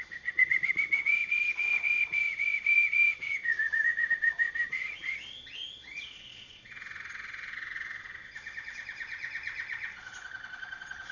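Malinois (Waterslager) canary singing a run of varied phrases: a fast rolling trill, a lower trill with a short rising flourish, buzzy passages, then long held whistled notes near the end.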